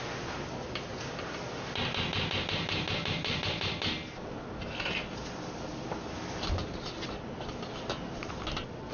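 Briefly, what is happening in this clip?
Spatula working thick cream in a large stainless steel mixing bowl, with scattered clicks against the bowl.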